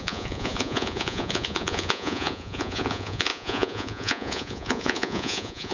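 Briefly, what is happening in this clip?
Fingernails scratching and picking at the perforated cardboard door of an advent calendar, a rapid, irregular run of small clicks and scrapes as the cardboard is pried open.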